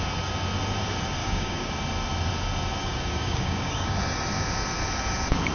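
Electric heat gun running with a steady fan whir and hiss, blowing hot air onto a car's sheet-metal panel to soften the metal and paint before a dent is pushed out, so the paint does not crack. A brief sharp click near the end.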